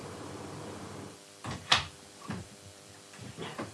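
A wooden door being handled: a few short clunks and knocks from about halfway in, over a faint steady hum.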